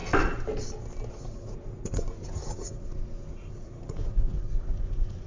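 Silicone bowl scraper scraping bread dough off the sides of a stainless steel mixing bowl, with short scrapes and light knocks against the metal that grow busier and louder in the second half.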